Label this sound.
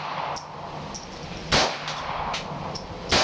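pistol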